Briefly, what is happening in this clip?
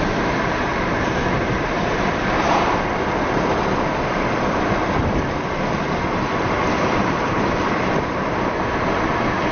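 Steady road and engine noise inside a moving car's cabin.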